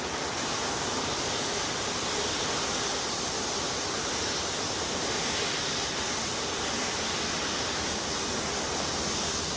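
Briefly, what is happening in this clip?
Steady jet-engine noise from an Airbus A340-600's four Rolls-Royce Trent 500 turbofans at taxi power as the airliner taxis.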